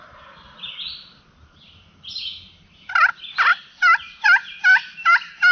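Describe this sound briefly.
Turkey yelping: a run of about ten loud, evenly spaced yelps, each falling in pitch, with short sharp call notes scattered around it and small birds chirping.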